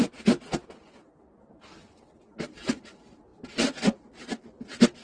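Metal snow shovel scraping and scooping packed snow in short, quick strokes, coming in about four bursts with brief pauses between.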